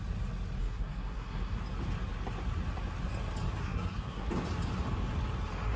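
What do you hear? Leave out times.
Truck engine and road noise heard inside the cab while driving, a steady low rumble.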